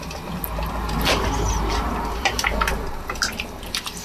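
Watery beef stew being stirred with a metal spoon in a stainless steel stockpot: a liquid sloshing sound that swells through the middle, with a few sharp clinks of the spoon against the pot.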